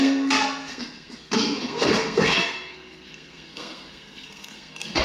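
Metal pots and pans knocking and clattering on a kitchen counter and stove: several sharp knocks with brief ringing, the first about a third of half a second in, a cluster around one and a half seconds in and one more near the end.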